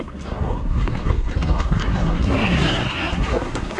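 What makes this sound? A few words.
wind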